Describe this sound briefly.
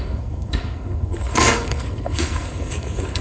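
Compound bows shot in turn.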